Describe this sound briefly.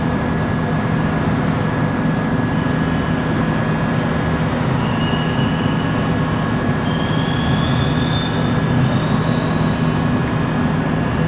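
Steady machinery noise with a constant low hum.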